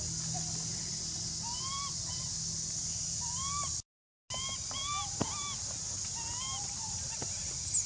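Long-tailed macaques giving short, squeaky coo calls, each rising then falling in pitch, about a dozen of them scattered through, over a steady high hiss. The sound drops out for a moment about halfway.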